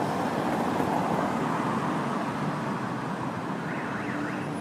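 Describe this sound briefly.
Street traffic: cars passing by.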